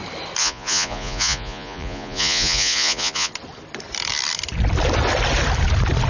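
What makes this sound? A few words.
fishing reel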